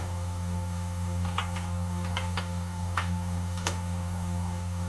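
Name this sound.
computer keyboard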